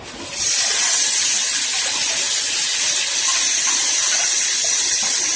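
Kitchen sink faucet running, a steady hiss of water that starts about half a second in.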